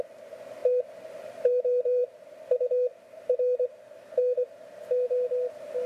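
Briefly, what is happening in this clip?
Morse code (CW) signal heard through an Elecraft K3 transceiver tuned in the 40-metre band: one steady tone keyed on and off in dots and dashes, over a hiss of band noise that swells and fades.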